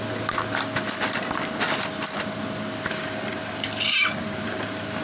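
A hungry kitten gives one short meow about four seconds in, asking for food. Before it come several light clicks and taps.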